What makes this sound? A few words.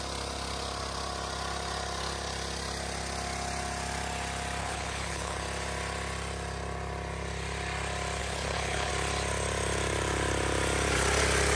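power weeder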